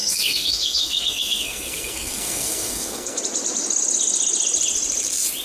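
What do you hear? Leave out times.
Small birds chirping and twittering in quick, overlapping calls, with a hiss that swells and fades several times.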